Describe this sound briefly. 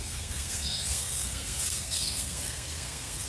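Hands scraping and rustling in dry soil and leaf litter while planting, a run of short, irregular scratchy strokes over a steady low rumble.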